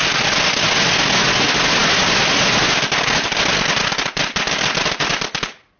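A long string of firecrackers going off in a fast, unbroken crackle of bangs for nearly six seconds. The bangs become more spaced out in the last couple of seconds, then stop suddenly.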